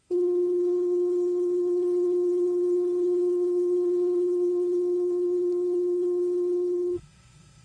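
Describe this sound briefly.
Tape leader tones.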